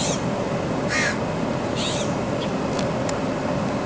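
A bird giving three short calls about a second apart, over a steady outdoor background hiss.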